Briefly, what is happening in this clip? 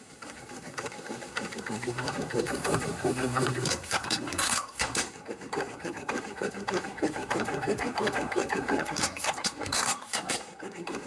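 1917 Waterloo Big Chief 4.5 HP single-cylinder hit-and-miss engine running on petrol, with its low-tension magneto ignition.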